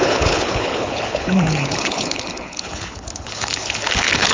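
Surf washing steadily on a sand beach. From about three seconds in, thin plastic crinkles and crackles as a discarded chip bag and a plastic sheet are picked up off the sand.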